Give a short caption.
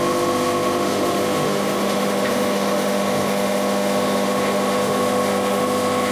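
Aquarium pump humming steadily over a constant trickle of moving water, with a few faint ticks.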